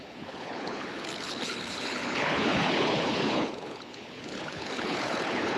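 Small surf waves breaking and washing up a sand beach. The wash is loudest around two and a half seconds in, drops off, then builds again toward the end.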